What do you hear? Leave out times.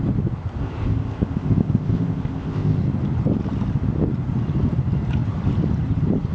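Wind buffeting the microphone: a loud, gusty low rumble with no clear tone from the steamboat.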